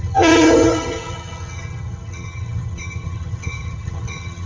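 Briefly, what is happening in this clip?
Diesel locomotive air horn sounding a chord for the grade crossing.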